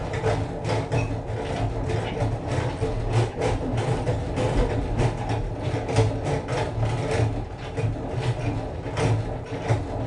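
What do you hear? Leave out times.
Hand-cranked honey extractor being turned at a steady, easy speed, its crank gears clicking and rattling continuously, with a few sharper knocks.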